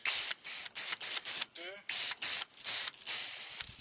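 Foam gun spraying car-wash soap foam onto a truck: a hissing spray that cuts in and out in short stretches.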